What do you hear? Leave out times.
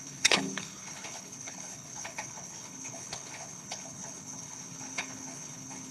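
A steady high insect trill in the background.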